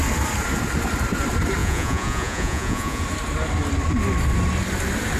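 Car driving slowly on a rough mountain road: a steady low rumble of tyres and engine, with uneven wind buffeting on the microphone.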